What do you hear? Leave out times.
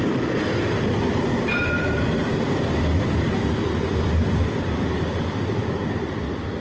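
Tram running along street track.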